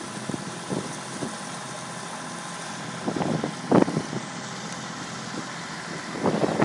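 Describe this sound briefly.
Small motor boat's engine running steadily at low cruising speed, broken now and then by louder rough bursts.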